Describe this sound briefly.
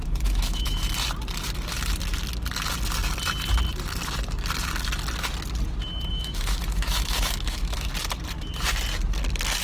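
A small crinkly foil-like toy wrapper being handled and torn open by hand.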